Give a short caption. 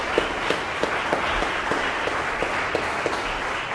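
Concert audience applauding.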